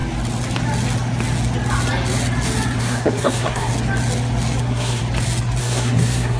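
Warehouse-store ambience: a steady low hum with faint, distant voices, and light clicks and rattles from a wire shopping cart being pushed across the concrete floor.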